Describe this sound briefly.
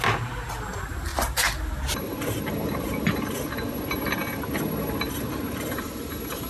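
Workshop handling sounds.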